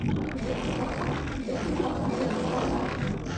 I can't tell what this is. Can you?
Sound effects > Human sounds and actions
burpfart biomachine 1 - premix 3
pass-gas, bubble-up, exhale, vomit, flatulate, fart, break-wind, rift, let-one-slip, air-biscuit, eruct, cut-the-cheese, diarrhea, poot, hiccup, death-metal, burp, discharge, rip, cesspit, belch, toot, expel, gurgle, one, regurgitate